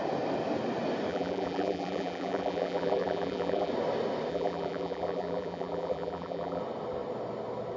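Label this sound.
train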